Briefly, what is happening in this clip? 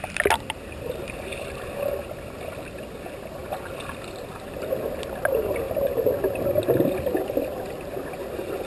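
Water heard through a submerged action camera's housing.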